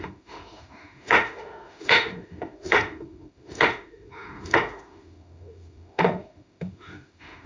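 A knife slicing a banana on a wooden cutting board, the blade knocking sharply on the board six times, a little under a second apart, with a few softer taps after.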